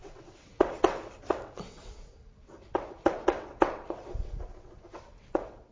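Writing on a board or pad: a pen's short strokes and taps against the writing surface, about a dozen sharp, irregular clicks.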